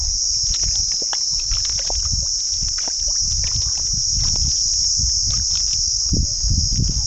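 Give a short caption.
Dense chorus of calling insects, a steady high shrill drone that goes on without a break.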